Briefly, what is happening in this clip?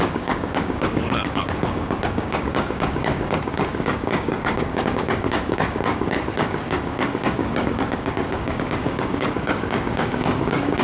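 Fireworks display.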